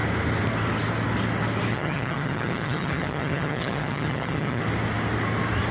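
Steady wind, an even rushing hiss with a low hum underneath.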